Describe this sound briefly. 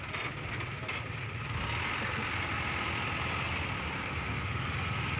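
Engine of a light cargo truck running as it drives slowly past and pulls away.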